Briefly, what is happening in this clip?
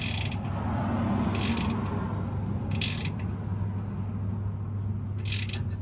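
Ratchet wrench clicking in six short runs as it swings back and forth, tightening the retaining bolt on the speedometer gear bullet of a TH350 transmission, which pushes the bullet fully home. A steady low hum runs underneath.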